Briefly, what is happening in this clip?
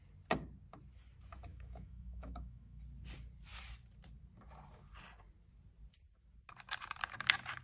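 Hands handling computer parts: scattered sharp clicks and light knocks.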